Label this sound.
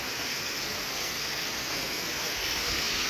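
waterfall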